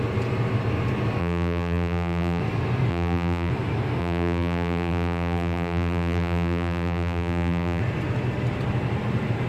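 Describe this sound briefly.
New Holland T8.320 tractor's six-cylinder diesel running steadily, heard inside the cab while it pulls a disc harrow across the field. The drone is a constant low hum that does not rise or fall.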